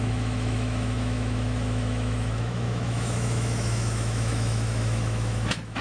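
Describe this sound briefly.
Excavator's Isuzu four-cylinder turbo diesel running steadily with a constant low hum.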